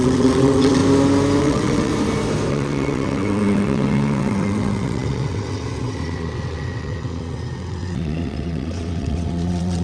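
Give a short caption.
New Holland self-propelled forage harvester chopping standing corn for silage, its engine and cutterhead running as a steady, loud hum under load.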